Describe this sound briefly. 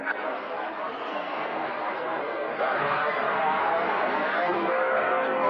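CB radio receiving long-distance skip on channel 28: several far-off stations talking over one another, coming through the radio's speaker as garbled, unintelligible voices.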